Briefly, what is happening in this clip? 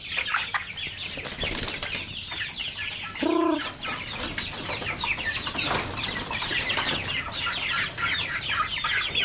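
A flock of half-grown chickens peeping constantly in short, high, falling chirps.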